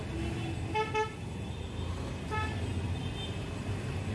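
Vehicle horns tooting in passing street traffic: two short toots about a second in and another about a second and a half later, over a steady low traffic rumble.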